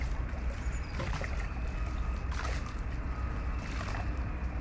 Berlin, Plänterwald, Spree - Sunday soundscape
place revisited, Sunday noon, warm winer day, feels almost like spring. Cola freighther shunting, sound of rusty ferris wheel in abandoned funfair behind.
(SD702, MKH8020 AB50)
7 February 2016, ~13:00